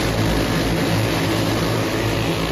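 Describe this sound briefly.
A pack of dirt-track racing karts passing at speed with several engines running together.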